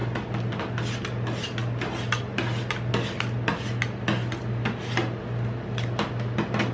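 Two metal spatulas chopping and scraping a soft, partly frozen ice cream mixture across a frozen steel ice-roll plate: a quick run of taps and scrapes, several a second, over a steady low hum.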